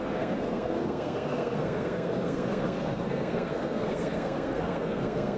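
Steady, even din of a crowded sports hall, with no distinct voices or knocks standing out.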